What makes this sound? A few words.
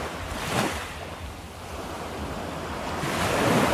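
ocean waves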